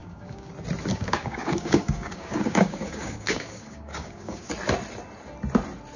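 Cardboard shipping box being opened by hand: tape and flaps scraping, rustling and crackling in an irregular run of short, sharp sounds.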